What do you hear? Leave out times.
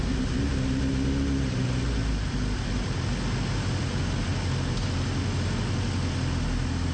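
2020 BMW S1000RR inline-four engine, breathing through a Jeskap K67 long slip-on exhaust, running on a dynamometer.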